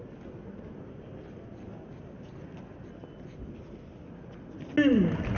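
Steady outdoor background noise of a town square, a low murmur with no distinct events. About four and a half seconds in, a loud man's voice suddenly starts, its pitch falling at first.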